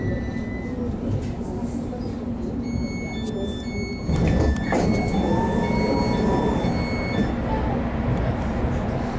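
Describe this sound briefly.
Berlin S-Bahn class 484 electric multiple unit braking to a stop, its drive whine falling in pitch and dying away, over a steady low hum. At the platform its doors open with a series of beeps.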